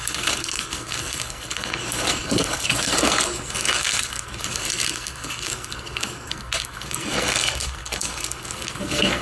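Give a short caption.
Hands crushing and kneading crumbled purple dyed chalk blocks, with crisp, crunchy cracks as the chunks break and grind together.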